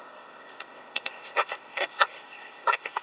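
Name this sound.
chicken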